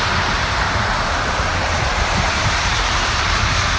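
A steady rushing noise with a low hum underneath, starting and stopping as a block around the shot.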